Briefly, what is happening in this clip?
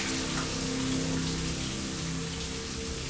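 Shower running.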